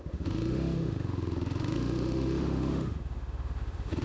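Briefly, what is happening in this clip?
Motorcycle engine running under load while being ridden, its pitch rising and falling again and again as the throttle is opened and closed and gears change.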